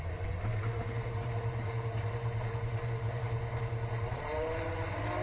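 7x14 mini lathe running: a steady motor whine that glides up in pitch a little past four seconds in and holds at the higher pitch.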